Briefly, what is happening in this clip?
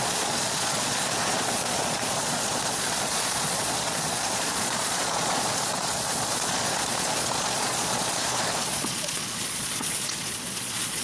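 Burger patties sizzling on a grill grate over flaming coals, with the fire crackling.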